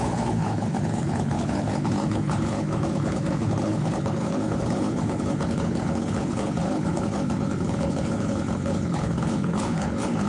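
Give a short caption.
Tuned single-cylinder engine of a Honda CG-type motorcycle with an aftermarket exhaust, running and being revved up and down over and over.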